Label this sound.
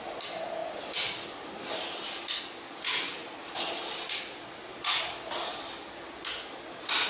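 magnetic balls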